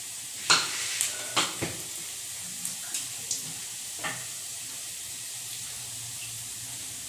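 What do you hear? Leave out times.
Coriander and cumin seeds sizzling in hot oil in an aluminium kadai.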